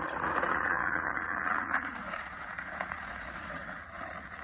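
Skateboard wheels rolling on rough asphalt with a small dog riding the board. The rumble starts abruptly and fades slowly as the board rolls away.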